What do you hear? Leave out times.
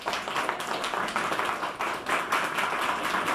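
Audience applause.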